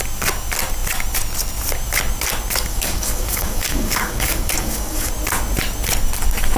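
Deck of tarot cards being shuffled by hand: a quick, even run of soft card slaps, several a second.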